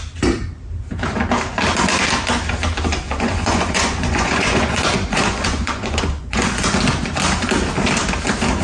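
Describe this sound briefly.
Gift-wrapping paper being handled and folded, with dense, irregular crackling and rustling that pauses briefly a few times.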